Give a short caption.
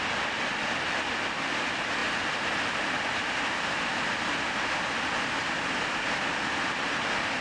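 Snoqualmie Falls' large waterfall pouring over its brink: a loud, steady rush of falling water that does not let up.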